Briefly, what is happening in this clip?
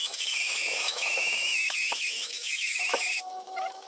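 Drill-driven wire brush spinning inside the rusty steel bushing eye of a rear axle, scouring out the rust with a high-pitched whine and scraping. It runs in two bursts.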